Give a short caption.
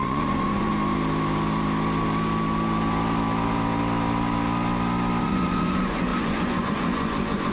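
Kawasaki B1's two-stroke single-cylinder engine heard from the rider's seat, rising in pitch as it pulls through the gears and dropping back with each shift or roll-off, several times over, with steady road and wind noise beneath.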